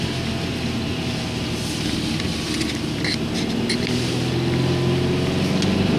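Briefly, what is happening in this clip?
Car driving, heard from inside the cabin: steady engine and road rumble.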